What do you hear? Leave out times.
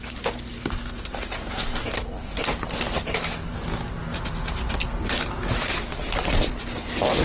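Paper and craft scraps rustling and crinkling as they are handled and gathered up off a carpeted floor, in many short bursts.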